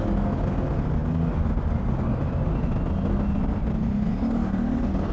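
Steady low rumble of a road vehicle under way, with a faint engine hum that wavers slightly in pitch.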